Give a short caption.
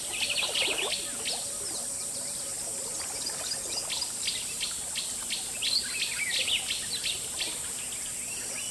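Jungle ambience: a steady high insect drone with long runs of rapid, even insect chirping. Scattered short bird calls and a faint low steady tone come and go.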